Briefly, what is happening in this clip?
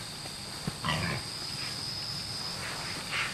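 Feral hogs grunting and squealing in short bursts in the dark.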